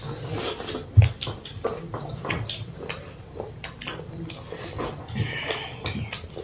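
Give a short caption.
Wet, irregular squelching and smacking of people eating rice and curry with their hands: fingers mashing and scooping rice on steel plates, with mouth and chewing sounds.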